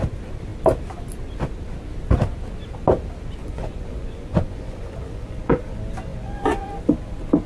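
Long wooden pestle pounding boiled soybeans in a tall wooden mortar, crushing them for kinema: dull thuds at uneven intervals, a few loud strokes among softer ones.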